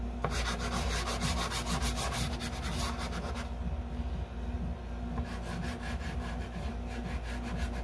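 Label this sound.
chalk pastel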